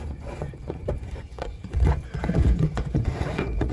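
PVC screw cap being handled and screwed back onto the bottom of a first flush diverter pipe: irregular plastic knocks and clicks, heavier thumps from about two seconds in.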